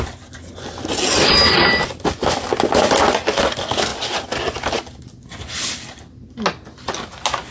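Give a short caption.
Plastic action-figure packaging being handled.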